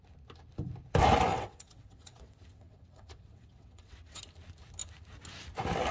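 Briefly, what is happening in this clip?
A socket ratchet and extension clicking, clinking and scraping against metal while the 10 mm bolts on an engine's oil screen cover are loosened. The sound comes in scattered sharp clicks and short rattling runs.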